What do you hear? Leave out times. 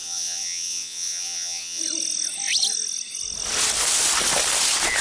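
Forest ambience of frogs croaking and a high insect chirp pulsing over and over.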